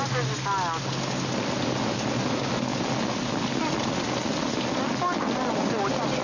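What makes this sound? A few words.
thunderstorm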